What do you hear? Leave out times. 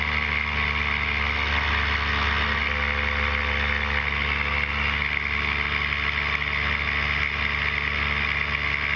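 Paramotor engine and propeller running steadily in flight, a constant drone with no change in throttle.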